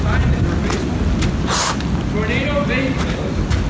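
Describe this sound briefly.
Wind rumbling on a handheld microphone and footsteps on wet ground while walking, with faint voices in the background.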